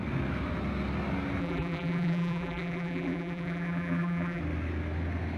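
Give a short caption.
Truck and car traffic at a highway toll plaza.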